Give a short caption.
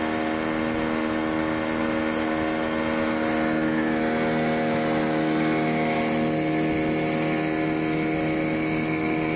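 Boat engine running steadily at constant speed, its even hum mixed with the rush of water and wind as the boat cruises.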